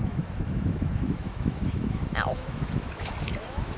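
Wind buffeting the camera microphone on an open beach, a steady low rumble. About two and a half seconds in, a woman gives one short cry of pain, 'Ow'.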